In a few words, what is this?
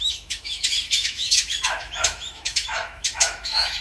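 songbird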